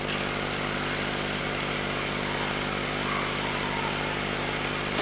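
Steady low hum with an even hiss: the background noise of an old Super 8 film soundtrack, with no distinct event.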